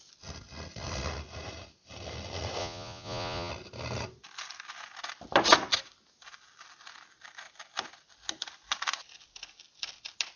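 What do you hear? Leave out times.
Scissors cutting a sheet of paper: a series of crisp snips with paper rustling between them.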